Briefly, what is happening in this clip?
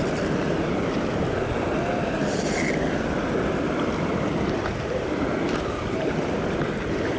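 Ocean swell surging and washing over a sandstone rock ledge in a steady rush.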